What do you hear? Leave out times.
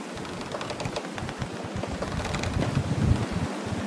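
Dense crackling of frost and ice, many small sharp clicks over a steady wind-like hiss.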